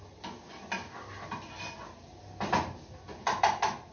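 Metal cookware clinking and knocking on the stovetop as the pans are handled and the sautéing grated carrots are stirred. A few light knocks come first, then two louder bursts of ringing metallic clanks in the second half.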